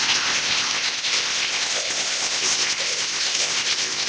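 Heavy rain pouring steadily onto a flooded street, a dense hiss of drops splashing into standing water.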